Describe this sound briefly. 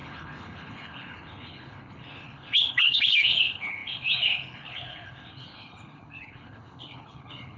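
Red-whiskered bulbul singing.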